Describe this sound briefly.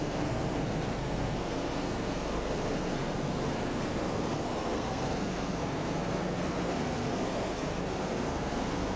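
Water gushing into a narrowboat lock chamber through the open gate paddles as the lock fills: a loud, steady rush of water, with a faint low hum underneath.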